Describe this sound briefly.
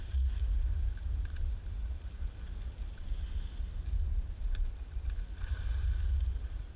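Wind rumbling on an action camera's microphone while skiing, with an uneven hiss that swells and fades.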